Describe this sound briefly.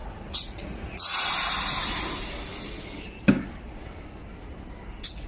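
Compressed air hissing in two bursts as the pneumatic lift cylinder of an air-driven paint agitator is worked from its valve, each burst led by a short puff.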